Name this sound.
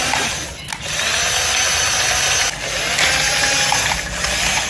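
toy excavator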